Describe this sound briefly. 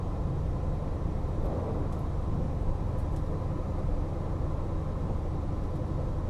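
Steady low rumble inside a KiHa 261 series diesel express train running at speed: engine and wheels on rail heard through the car body.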